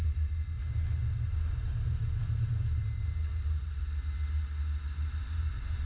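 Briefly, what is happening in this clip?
DAF LF55 tipper truck's diesel engine running steadily at idle while the hydraulic tipping body is lowered.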